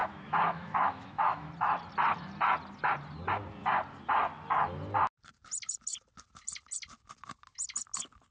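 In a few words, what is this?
animal calls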